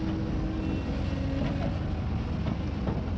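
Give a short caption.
Engine of heavy logging machinery running steadily with a low hum that shifts a little in pitch, and a few sharp knocks.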